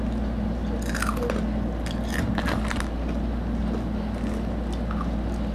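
Crispy fried chicken crust crunching faintly, with a few quick crackles about half a second in and more between one and a half and two and a half seconds in, over a steady low hum.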